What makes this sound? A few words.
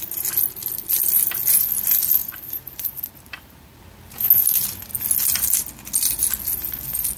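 key rings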